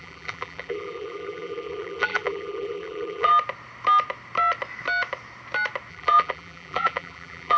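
A landline telephone going off-hook with a couple of clicks, a steady dial tone for a few seconds, then a number being dialled on a touch-tone keypad: a quick string of about eleven short DTMF beeps, roughly two a second.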